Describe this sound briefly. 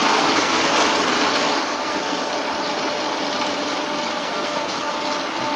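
Christ rollover car wash gantry running with its brushes spinning: a steady mechanical hiss and hum with a faint whine.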